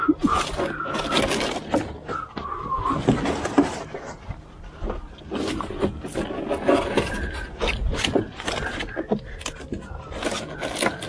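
Irregular scraping and sharp knocks of a fishing net being hauled in by hand.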